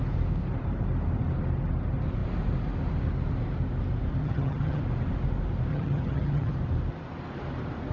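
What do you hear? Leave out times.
Steady low rumble of a ferry's engines heard on board, mixed with a constant rush of wind on the microphone and water.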